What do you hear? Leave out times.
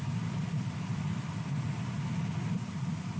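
Wind buffeting the nest camera's microphone: a steady, low, fluttering rumble with no distinct calls or knocks.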